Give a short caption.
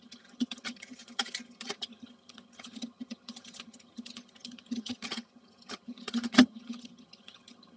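Quick, dense clicking, rattling and rustling of tweezers, a clear plastic box and cardboard egg-tray pieces being handled on a desk, sped up.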